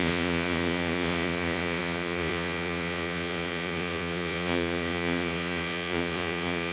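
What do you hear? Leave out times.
Long freight train of tank wagons rolling past.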